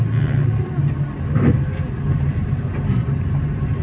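Steady engine drone and road noise heard inside the cabin of a moving vehicle.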